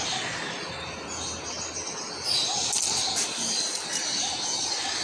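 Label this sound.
keyring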